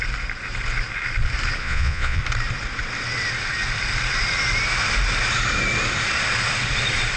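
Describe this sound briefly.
Skis sliding and scraping over packed snow in a steady hiss, with a low wind rumble on the camera's microphone.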